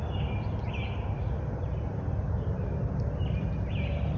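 Small birds chirping in short phrases, a few near the start and more about three and a half seconds in, over a steady low outdoor rumble.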